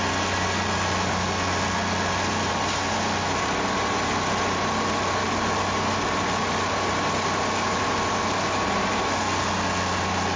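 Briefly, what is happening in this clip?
Hyundai Robex 290LC-3 excavator's diesel engine running steadily while the machine works, with a steady high whine over the low engine note.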